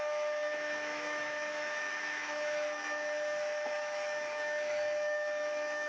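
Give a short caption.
Automatic-tool-change spindle of a CNC router running at a constant speed: a steady high whine of several held tones over a hiss.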